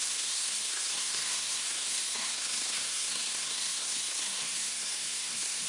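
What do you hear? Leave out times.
Live-steam 'UFO' spinner model running at speed: a steady high hiss of steam jetting from the spinning brass saucer.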